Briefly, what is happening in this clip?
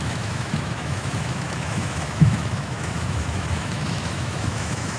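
Black Cat "SHHH!!!" low-noise firework cake firing.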